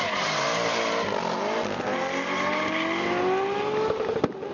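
Car engine accelerating hard, its pitch rising steadily for a couple of seconds, then a few sharp cracks and a drop in pitch near the end.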